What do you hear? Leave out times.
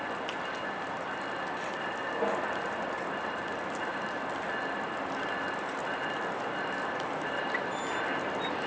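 VIA Rail GE P42DC Genesis diesel locomotive pulling a passenger train slowly out of the station, its running noise steady with a constant high-pitched whine on top. A few sharp clicks come from the wheels over the trackwork.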